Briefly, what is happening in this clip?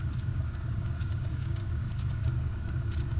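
Robin DR400's single piston engine running steadily, heard as a constant low drone inside the cockpit while the plane rolls along the ground, with a few faint clicks.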